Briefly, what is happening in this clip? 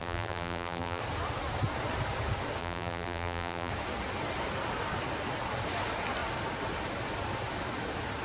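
Steady, even outdoor hiss during a heavy snowfall.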